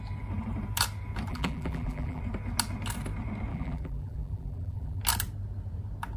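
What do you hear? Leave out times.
Irregular sharp clicks and taps, about eight in all, as a cat paws at the plastic dispenser chute of an automatic pet feeder above a steel food bowl.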